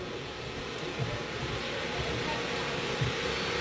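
Steady background noise with no clear pitch or rhythm, slowly growing louder, in a pause in the recitation.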